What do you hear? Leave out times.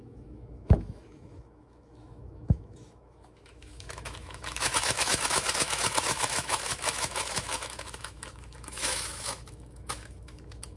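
A few sharp knocks.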